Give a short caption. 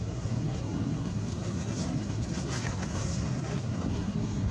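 Wind buffeting the microphone in a steady low rumble, with dry leaves crackling as monkeys move about on the leaf litter.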